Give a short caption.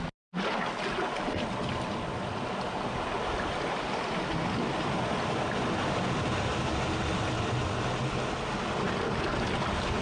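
Sea waves surging and washing over rocks, a steady rushing of surf.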